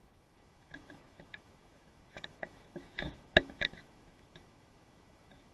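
Handling noise from a rifle and its scope: a scattered run of small clicks and knocks as the rifle is shifted, the sharpest knock about three seconds in.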